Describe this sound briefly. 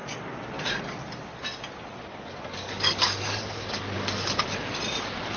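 Clinking and clattering of dishes and cutlery.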